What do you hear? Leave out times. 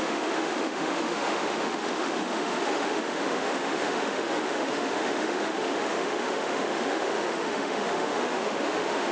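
A waterfall and whitewater rapids rushing loudly and steadily, one continuous sound of churning water with no let-up.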